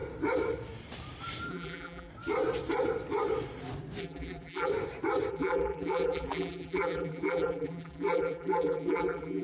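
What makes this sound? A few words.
dog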